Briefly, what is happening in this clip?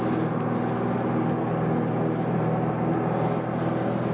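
Small airplane's engine and propeller running steadily at high power, a loud, even drone whose pitch does not change.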